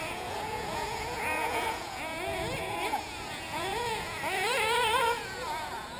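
Several 1/8-scale nitro RC buggies racing, their small two-stroke glow engines whining in overlapping pitches that rise and fall as the throttles open and close. They are loudest about four and a half seconds in.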